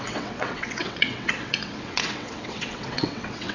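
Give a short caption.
Close-miked eating: chewing and mouth noises of two people eating cabbage, with forks clicking and scraping against small bowls in scattered, irregular taps.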